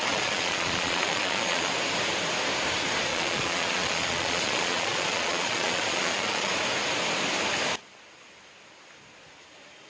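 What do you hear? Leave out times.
Steady rush of turbulent water gushing out of a tunnel outlet and churning through rocky rapids.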